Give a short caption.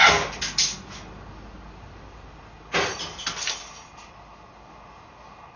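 Irregular bangs, knocks and clattering of furniture and loose objects being handled and thrown about in a small room.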